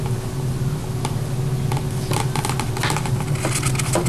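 Scattered light clicks and taps as a nail and fingers work at a plastic bottle cap glued onto a CD, a few of them close together about two to three seconds in, over a steady low hum.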